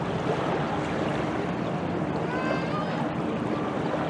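Steady wind and small waves lapping on a sandy shore. A brief high call sounds about two and a half seconds in.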